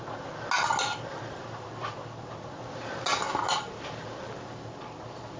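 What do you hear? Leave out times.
Metal spoon clinking against a small stainless steel saucepan as it scoops out orange juice.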